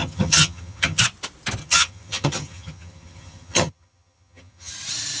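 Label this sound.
drill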